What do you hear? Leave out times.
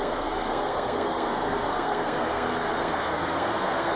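Steady rushing whoosh with a faint low hum from the greenhouse's circulating fans.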